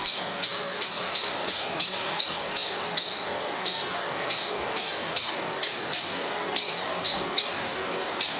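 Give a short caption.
Great spotted woodpecker alarm call.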